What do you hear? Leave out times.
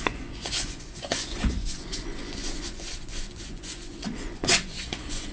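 Cardboard trading cards being thumbed off a hand-held stack one after another.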